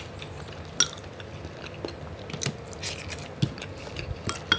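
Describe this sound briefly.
Close-miked eating of mud crab: chewing and wet mouth sounds with scattered sharp clicks and crackles as crab shell is pulled apart and picked.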